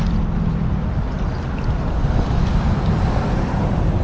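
Wind buffeting the microphone outdoors: a steady, uneven low rumble, with a few faint ticks.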